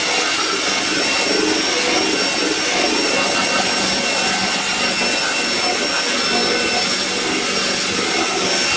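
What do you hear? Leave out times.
Handheld electric belt sander running steadily on a wood tabletop: a high whine over the hiss of the belt on the wood.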